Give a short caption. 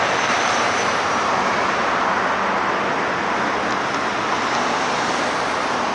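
Steady, even wash of distant vehicle noise with no distinct events.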